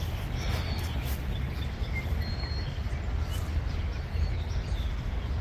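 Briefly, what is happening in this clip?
Outdoor ambience: small birds chirping and trilling in the background, many short high calls scattered throughout, over a low steady rumble.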